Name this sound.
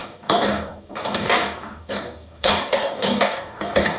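wrench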